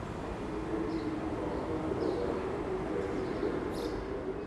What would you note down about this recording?
sparrows have their nests under the roof above the train platforms. recorded june 16, 2008. - project: "hasenbrot - a private sound diary"